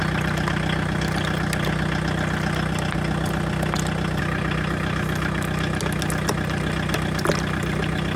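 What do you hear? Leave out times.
VW Passat B2's 1.6 four-cylinder diesel idling steadily while fuelled with sunflower cooking oil.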